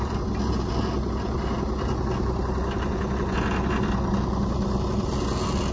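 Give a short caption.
Heavy truck's diesel engine running at low speed as the tanker semi-trailer rig is driven slowly through a manoeuvre, growing gradually louder as it comes closer.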